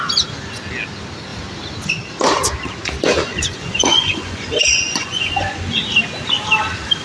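Four sharp pops of a tennis ball on a racket and a hard court, about 0.8 s apart, starting a little past two seconds in, with faint birds chirping.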